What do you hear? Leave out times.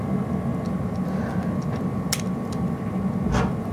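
Scattered light clicks and knocks from an HDMI cable and camera being handled while a plug is tried in the camera, over a steady low hum.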